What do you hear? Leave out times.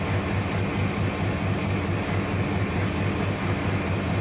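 Cab noise of X31, a Victorian Railways X class diesel-electric locomotive, running steadily.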